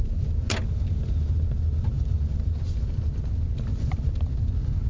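Car cabin noise while driving: a steady low engine and road rumble heard from inside the car, with a single sharp click about three quarters of a second in.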